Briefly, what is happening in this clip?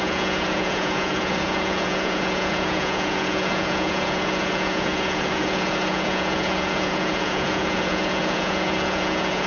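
Metalworking machine running steadily while a twist drill bores holes through a metal gear blank, a continuous machine hum with several steady tones.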